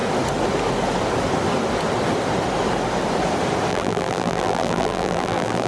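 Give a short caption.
Steady rush of a mountain stream's water running over rocks, an even, unbroken noise, the stream running high after days of heavy rain.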